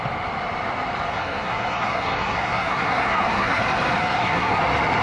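Class A4 steam locomotive 60007 approaching with its train, a steady rushing sound that grows louder as it nears.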